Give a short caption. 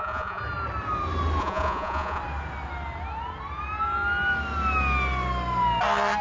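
Fire engine on an emergency run, its siren wailing in repeated long sweeps that rise quickly and fall slowly, over a low engine rumble.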